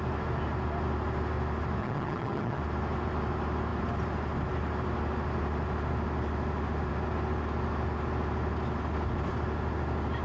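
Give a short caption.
A vintage bus under way, heard from inside the cabin: its engine makes a steady low drone with a few steady higher tones over road noise.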